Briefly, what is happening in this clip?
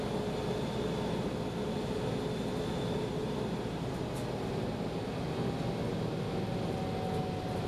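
Drivetrain of a 1994 TMC RTS bus, a Detroit Diesel Series 50 engine with an Allison VR-731 transmission, heard from inside the cabin while the bus drives.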